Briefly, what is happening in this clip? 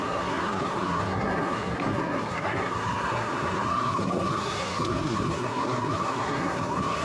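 Sur-Ron Light Bee X electric dirt bike's motor whining as it rides, the pitch rising and falling with speed, over the rumble of its tyres on grass, with a few sharp knocks along the way.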